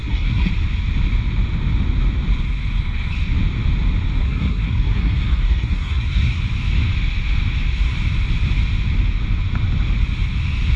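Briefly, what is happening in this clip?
Wind buffeting the microphone of a camera worn by a BASE jumper descending under an open parachute.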